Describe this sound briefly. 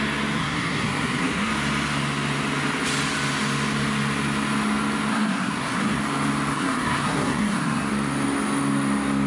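CrossCountry Class 170 Turbostar diesel multiple unit running past, its diesel engines giving a steady low hum under wheel and rail noise.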